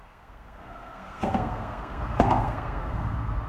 Garrison, NY, USA - Under the Route 9D Bridge
Sounds of traffic under the Route 9D bridge.